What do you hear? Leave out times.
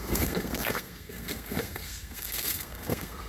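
Rustling and crackling of dry brambles and weeds being brushed and trodden through on foot.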